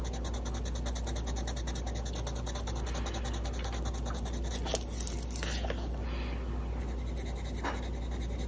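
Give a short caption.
A Caran d'Ache Luminance colored pencil shading on paper: a continuous fine scratching of quick back-and-forth strokes as a colour swatch is filled in, with a few sharper ticks. A steady low hum runs underneath.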